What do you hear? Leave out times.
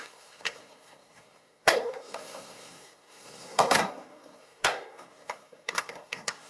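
Metal tool cart and the tools on it being handled, giving a string of irregular clanks and knocks with rattling in between.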